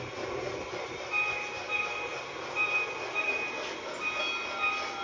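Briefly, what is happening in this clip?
G scale model steam train running along its track with a steady rolling rumble of wheels and motor.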